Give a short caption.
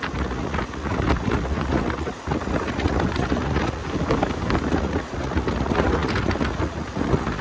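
Wind buffeting the microphone over the rumble of a moving passenger train, steady throughout.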